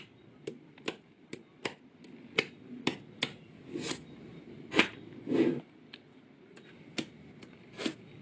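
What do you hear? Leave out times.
Small neodymium magnet balls clicking and clacking as they snap together and are pried apart, in quick irregular ticks. A few times a plastic card scrapes and rubs across the layers of balls.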